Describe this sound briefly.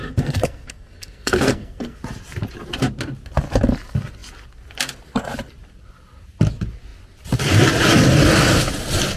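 Hands working on a furnace's sheet-metal cabinet and control board: scattered clicks, knocks and scrapes of metal panels and wiring being handled.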